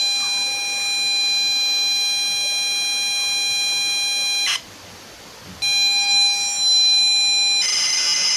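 ZX Spectrum tape-loading signal heard through a small speaker driven by an added PWM amplifier that takes its signal from the ULA's tape-input pin. A steady high pilot tone runs for about five seconds and ends in a short blip, followed by a second of quiet. A second pilot tone then gives way about seven and a half seconds in to the faster, buzzing data signal: the machine is loading a header and then a data block.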